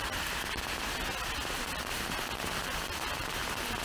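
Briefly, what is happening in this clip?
Steady rain falling.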